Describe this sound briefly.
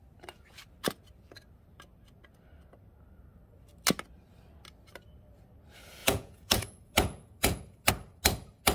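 Hammer blows on a slotted steel angle bracket used as a makeshift chisel, driving it into a transformer's winding to cut out the copper. Sharp metallic strikes come in runs.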